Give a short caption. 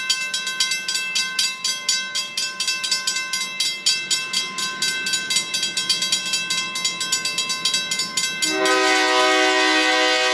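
Diesel locomotive's air horn blowing the grade-crossing signal as the train nears the crossing: two long blasts, one short.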